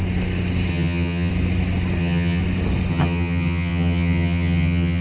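Fishing boat's diesel engine running steadily with a low, even drone. There is a brief high tone about three seconds in.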